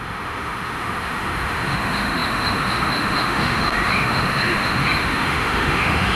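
Railway station ambience fading in: a steady rumble that grows louder, with a rapid run of high pips from about two seconds in and bird chirps later on. A single sharp click comes about four seconds in.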